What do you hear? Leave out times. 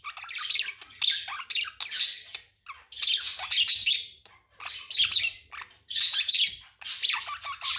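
A budgerigar warbling.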